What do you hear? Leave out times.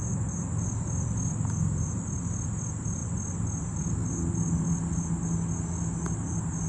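Insects trilling in a steady, high-pitched, finely pulsing chorus.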